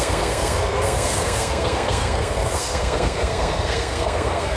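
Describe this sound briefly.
Passenger train running along the line, heard at an open coach window: a steady low rumble of wheels on rail under a rushing noise, with occasional clicks and knocks from the track.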